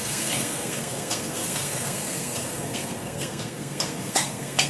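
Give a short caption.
A spatula stirring pasta in a wok, knocking and scraping against the pan a dozen or so times, over a steady hiss of cooking on the gas stove.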